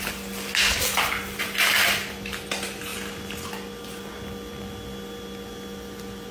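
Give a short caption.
Water splashing in a small clear plastic bowl on a concrete floor, with the bowl knocking.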